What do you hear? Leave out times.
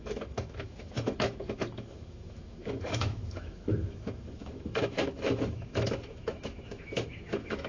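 Irregular plastic clicks and knocks inside an empty LG top-load washing machine drum as its lint filter is handled and fitted onto the tub wall.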